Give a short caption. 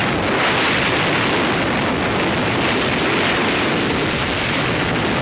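Wind rushing through the open door of a small propeller plane in flight, mixed with the drone of its engine.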